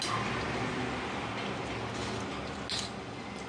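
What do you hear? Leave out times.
Metal spoon clinking and scraping against a ceramic plate during eating: a few sharp clicks.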